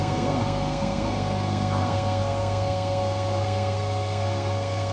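Five-axis CNC bridge saw running: a steady machine hum with a steady whine from its motors as the saw head moves over the slab.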